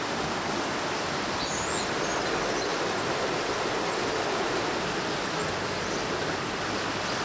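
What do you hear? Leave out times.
Steady rushing of a forest stream.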